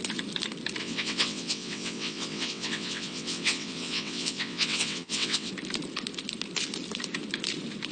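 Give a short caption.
Paper being handled under the hands.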